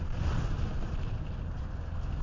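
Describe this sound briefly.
Green minibus running, heard from inside the passenger cabin: a steady low engine and road rumble.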